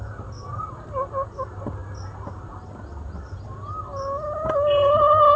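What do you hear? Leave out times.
Domestic pigeons calling in a loft.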